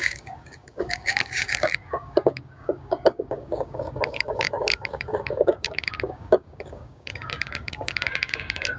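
Screwdriver working a plywood wing onto a model plane's fuselage: scrapes, knocks and scattered clicks of tool and thin plywood, with two runs of rapid even ticking, about half a second in and again near the end.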